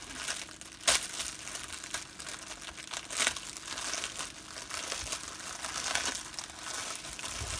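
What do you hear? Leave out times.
Clear plastic wrapping crinkling and rustling as the protective film over a diamond painting canvas and bags of drills are handled.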